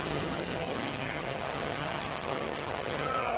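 Whitewater rapids on the Arkansas River rushing and churning loudly around an inflatable raft as it runs the rapid.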